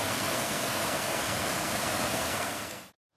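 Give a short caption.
Steady rush of flowing river water.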